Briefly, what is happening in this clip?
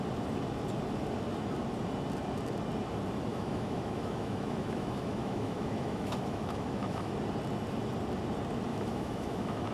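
Steady, even cabin noise inside an Airbus A330-300 climbing after takeoff: the Rolls-Royce Trent 700 engines and the rush of air past the fuselage, heard from a window seat over the wing.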